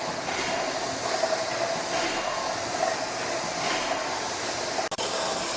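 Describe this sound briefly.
The Firgrove Mill steam engine running, a large 1907 mill engine with its flywheel turning.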